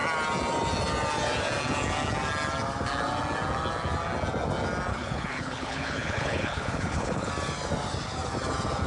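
Several two-stroke racing scooters passing at speed, their engine notes rising and falling as they go by, with heavy wind buffeting on the microphone.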